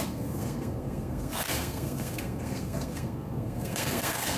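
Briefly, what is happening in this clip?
Clear plastic wrapping crinkling and rustling as it is pulled off a salmon fillet.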